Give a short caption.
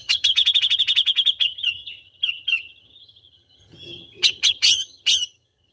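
Grey-cheeked bulbul (cucak jenggot) singing.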